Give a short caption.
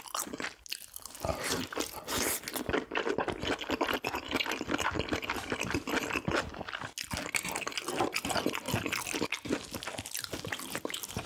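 A person eating close to the microphone: repeated bites and chewing with crunchy, clicking mouth sounds and a few brief pauses.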